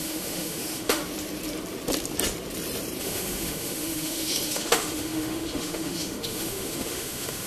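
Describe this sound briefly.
Urban alley ambience.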